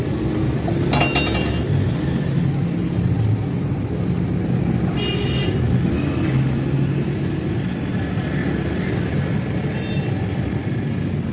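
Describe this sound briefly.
Steady low rumble of running vehicle engines.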